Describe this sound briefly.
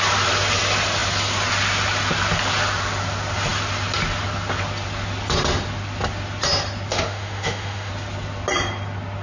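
Food sizzling as it fries in hot oil in a pan.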